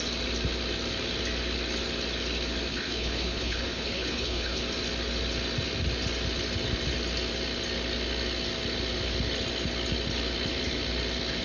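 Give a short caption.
Aquarium aeration running: a steady fizz of fine bubbles rising through the water over a low, even hum.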